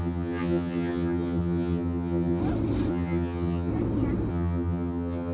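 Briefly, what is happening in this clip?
Steady cabin noise of an Airbus A330-200 heard from a window seat beside the engine: its Pratt & Whitney PW4168A turbofans running at idle with a constant low hum, and the airflow hissing underneath.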